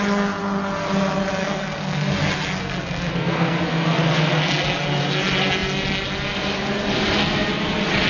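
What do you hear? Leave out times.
A pack of four-cylinder stock cars racing on a short oval, their engines running hard and steadily as the field laps.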